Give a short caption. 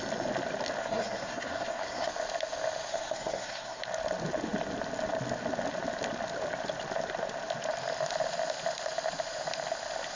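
Underwater sound of a scuba diver breathing through a regulator.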